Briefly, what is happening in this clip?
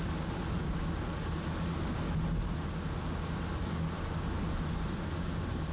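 Heavy rain pelting a moving car, a dense steady hiss over a steady low road and engine hum.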